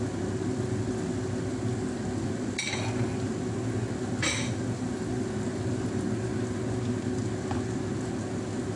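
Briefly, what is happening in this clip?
Vegetables sizzling steadily in a frying pan over a gas burner, with a steady hum beneath.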